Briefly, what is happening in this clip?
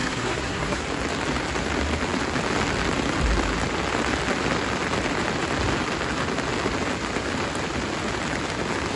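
Heavy rain falling steadily, a dense even hiss of drops on surfaces.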